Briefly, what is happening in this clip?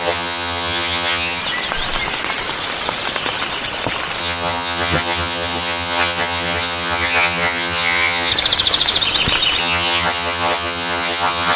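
Steady rain with individual drops ticking, and a songbird singing a short trilled phrase that falls in pitch.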